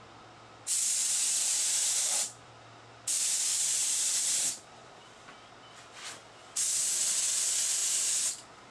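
An HVLP spray gun hissing in four trigger pulls of about a second and a half each, spraying urethane finish with compressed air. The last pull starts near the end.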